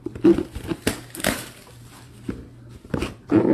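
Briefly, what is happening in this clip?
Plastic shrink wrap on a cardboard box crinkling and tearing as the box is handled, in irregular bursts.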